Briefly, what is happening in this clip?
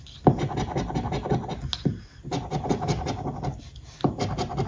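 A coin scraping the latex coating off a paper lottery scratch ticket in quick back-and-forth strokes.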